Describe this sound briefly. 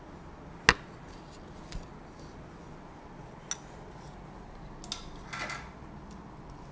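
Wooden clothes hangers clacking against each other and the metal rail as garments are carried over and hung up: a few sharp separate clicks.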